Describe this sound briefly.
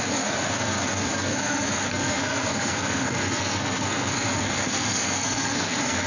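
A steady low machine hum with a hiss over it, with a few light taps and scrapes of a plastic spatula stirring tomato sauce in a frying pan.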